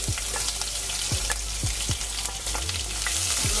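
Chopped ginger, garlic, green chillies and sliced shallots sizzling in hot oil in a nonstick wok, a steady hiss, with a wooden spatula stirring and scraping the pan. The sizzle grows a little louder near the end as more of the onion hits the oil.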